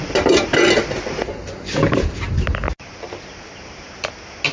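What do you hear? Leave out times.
Plastic pallets knocked and rattled as they are handled into place.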